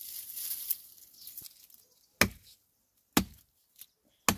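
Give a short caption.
A machete chopping into the wood of a thorny tree stump.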